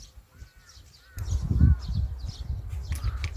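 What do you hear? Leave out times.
Birds calling in the open.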